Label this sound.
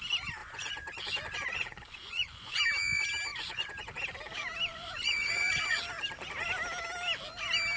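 birds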